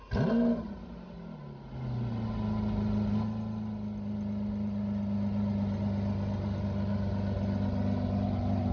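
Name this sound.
car engine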